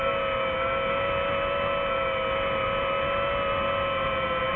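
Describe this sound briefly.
Quadcopter drone motors and propellers whining steadily, several pitches held together that waver slightly.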